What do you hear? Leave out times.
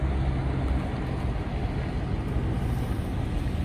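Dodge Charger's Hemi V8 passing at speed.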